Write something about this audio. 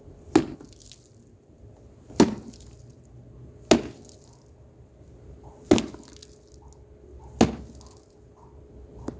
Sound effects > Objects / House appliances
Knocking Sand from Boots
Kicking the dirt off a pair of riding boots. You can hear the remnants between each hit.